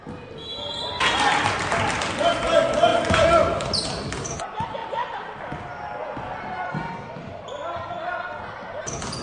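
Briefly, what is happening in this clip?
Basketball being dribbled and bouncing on a hardwood gym floor during play, with indistinct voices of players and spectators in a large gym.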